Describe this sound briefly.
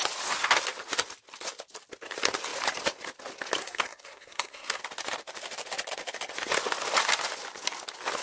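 Stiff kraft wrapping paper rustling and crinkling as it is unrolled and handled, in bursts with a few short pauses.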